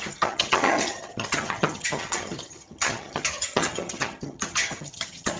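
Sledgehammer blows on a reinforced concrete slab, landing irregularly about once a second, with smaller clatters of broken concrete between them.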